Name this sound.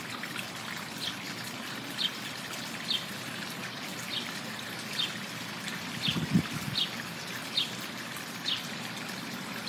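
water, bird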